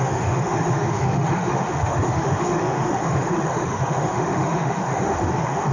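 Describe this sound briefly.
Steady background room noise, an even hiss with a faint low rumble and no speech.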